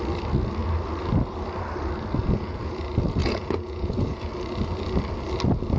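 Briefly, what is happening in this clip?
Wind buffeting and road rumble picked up by a bike-mounted Garmin VIRB action camera while cycling on pavement, with frequent short low knocks throughout.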